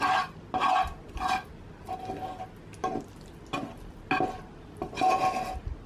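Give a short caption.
Metal tongs clinking and scraping against a frying pan as noodles and vegetables are lifted out and dropped onto a stoneware plate.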